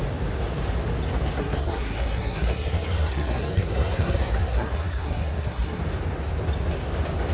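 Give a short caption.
Double-stack intermodal freight train rolling across a steel truss bridge.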